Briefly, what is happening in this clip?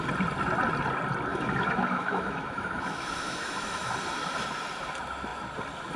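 Scuba regulator breathing heard underwater.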